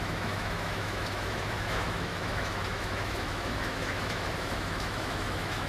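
Steady rain falling on a flooded street, with scattered drops ticking, while a car's wheels push slowly through the running water along the kerb.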